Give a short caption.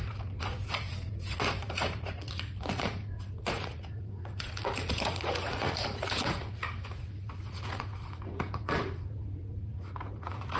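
Hands handling plastic blister and box packaging of stationery sets: crinkling and rustling plastic with scattered sharp clicks and taps. A low steady hum runs underneath.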